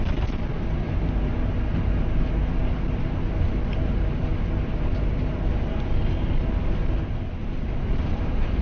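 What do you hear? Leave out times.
Loud, steady rumble of a city bus's engine and road noise heard inside the passenger cabin as the bus drives along.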